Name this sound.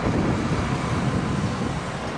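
ambient noise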